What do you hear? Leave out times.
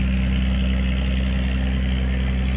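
Engine of a river car ferry running steadily, a low, even hum with little change in pitch.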